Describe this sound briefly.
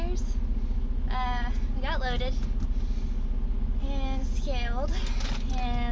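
Semi-truck's diesel engine idling as a steady low drone heard inside the cab.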